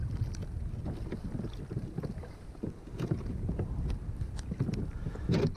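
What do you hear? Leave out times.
Wind rumbling on the microphone, with scattered small clicks and knocks from pliers and a snapped rudder cable being worked by hand against a plastic kayak hull.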